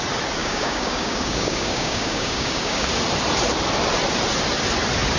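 A strong gust of wind rushing steadily, loud and even throughout.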